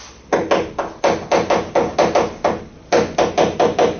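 Chalk writing on a chalkboard: a quick run of sharp taps, about six a second, with a short break a little under three seconds in.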